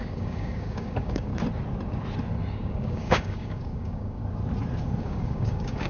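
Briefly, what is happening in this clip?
Car cabin noise while driving slowly over a rough, grassy dirt track: a steady low rumble of engine and tyres.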